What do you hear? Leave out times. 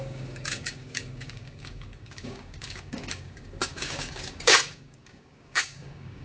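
Clear adhesive tape being laid and pressed onto a cracked phone screen's glass, with a red hand tool drawn over it: a series of scratchy rasps and sharp clicks.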